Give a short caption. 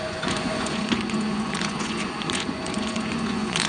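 Kraft insulating paper being wrapped and pressed onto a transformer coil on a winding machine.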